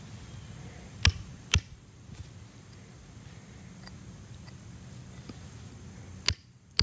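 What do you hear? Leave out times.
A chisel knocking sharply against a geode's rock shell to crack it.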